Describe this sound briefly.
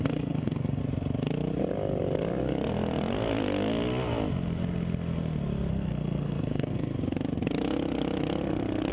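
Dirt bike engine ridden hard on a trail, its pitch rising and falling over and over as the throttle opens and closes.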